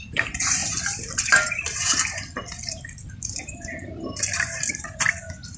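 Water snails being washed by hand in a steel bowl of water: irregular splashing and dripping in bursts, with sharp clicks of shells against the steel, the loudest about a second in.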